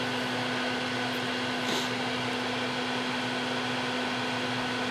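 Steady fan-like hum and hiss of workshop background noise, with one faint click about one and a half seconds in.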